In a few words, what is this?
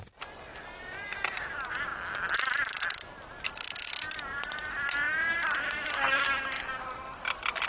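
router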